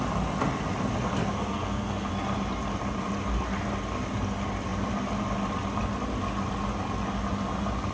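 IFB Diva Aqua 6 kg front-load washing machine running its wash cycle: a steady motor hum as the drum turns the wet clothes.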